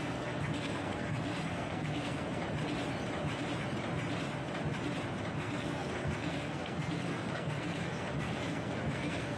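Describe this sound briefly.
Automatic carton box stitching machine running continuously: a steady mechanical din with a regular, repeating clatter from its moving parts.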